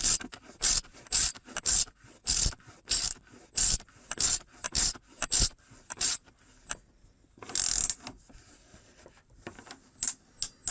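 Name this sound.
ratchet wrench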